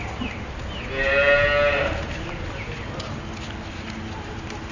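A cow moos once, a single call of about a second, starting about a second in.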